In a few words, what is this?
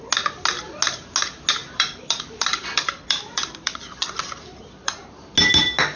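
kitchen utensils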